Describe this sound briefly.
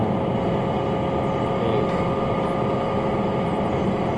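Steady hum of a stationary diesel railbus idling.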